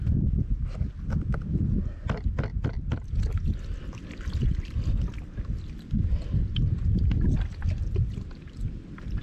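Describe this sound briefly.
Water from a plastic jug poured and sloshing over a butterflied peacock bass on a plastic cutting board, mixed with sharp clicks and knocks of the fish and knife being handled on the board. Wind buffets the microphone throughout in gusts.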